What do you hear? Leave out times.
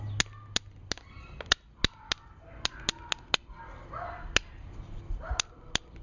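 Flintknapping.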